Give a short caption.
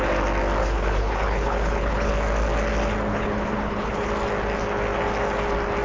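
Sport motorcycle engine running at a steady road speed, its pitch drifting slowly up and down, over a strong low rumble and a rushing noise of wind and road.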